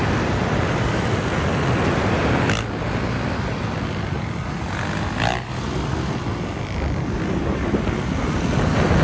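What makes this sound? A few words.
dirt bike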